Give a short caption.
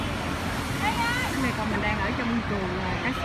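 Background chatter of people's voices, with no clear words, over a steady low rumble.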